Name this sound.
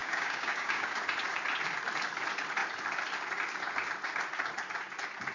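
applause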